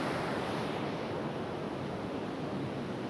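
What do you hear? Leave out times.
Large mountain waterfall, the Cündüre Waterfall, pouring heavily over rock ledges: a steady rush of falling water heard close to its base.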